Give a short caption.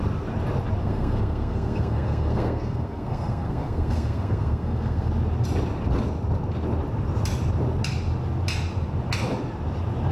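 Steady low engine rumble and road noise of a vehicle driving through street traffic.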